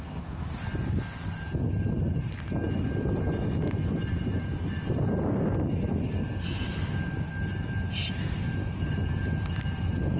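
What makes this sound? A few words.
diesel locomotive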